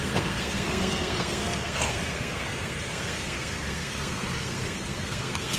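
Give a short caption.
Steady street traffic noise: the low rumble of passing motor vehicles.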